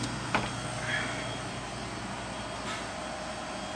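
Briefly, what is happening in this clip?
Refrigeration unit of a commercial refrigerated pizza prep table running with a steady hum.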